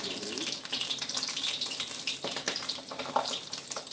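Breaded rice balls (arancini) deep-frying in hot oil in a stainless steel pot: steady sizzling with fine crackles.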